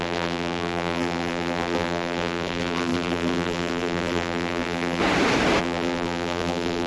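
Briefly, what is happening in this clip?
Surf breaking on a beach, the wash swelling and ebbing with each wave.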